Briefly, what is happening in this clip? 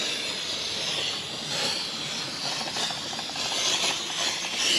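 IK pump-up pressure foam sprayer spraying Surfex HD degreaser.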